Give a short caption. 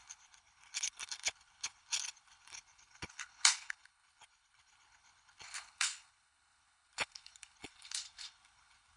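Crickets trilling steadily in a high, continuous chirr.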